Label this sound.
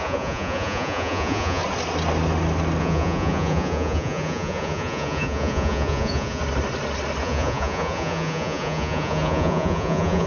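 diesel engine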